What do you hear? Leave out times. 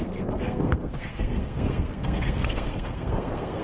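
Downhill mountain bike at speed on a dirt trail: wind buffets the action-camera microphone over tyres rolling on dirt and loose stones, with a steady clatter of small knocks and rattles from the bike.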